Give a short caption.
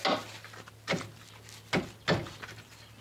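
Metal clicks and knocks as a new anti-roll bar link is worked onto a Peugeot 206 stabiliser bar.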